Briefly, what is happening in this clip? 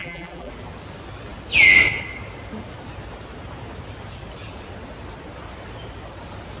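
Five short, loud, high-pitched animal calls, each sliding down in pitch.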